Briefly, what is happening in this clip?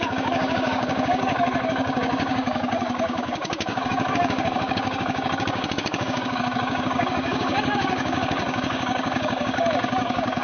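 Petter stationary diesel engine running steadily with a fast, even beat, men's voices calling over it now and then.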